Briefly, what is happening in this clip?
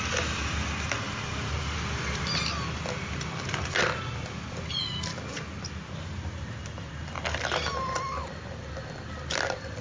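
Kittens mewing now and then in short high calls, among scattered light knocks and clicks.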